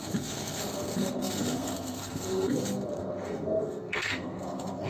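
Small clicks and knocks of hard plastic RO-purifier fittings and tubing being handled, over a background hiss that stops about three seconds in. A short, loud scraping burst comes a little after four seconds.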